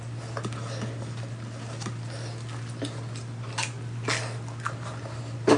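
Someone biting and chewing toasted bread close to the microphone: a series of sharp crunches at irregular intervals, the loudest near the end, over a steady low hum.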